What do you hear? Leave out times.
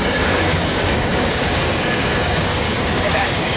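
A train rolling on the rails: a loud, steady rumble of wheels on track, with faint high wheel squeal.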